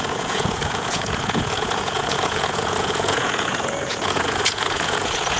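Small DC motor spinning a plastic propeller on a matchbox toy, a steady whirring buzz, with a few sharp clicks as it runs along the floor on its wheels.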